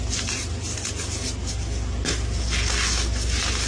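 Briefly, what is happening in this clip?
Crunching and crumbling as fingers break and crush a block of reformed baking soda into powder, with sharp snaps scattered throughout as pieces crack off, over a steady low hum.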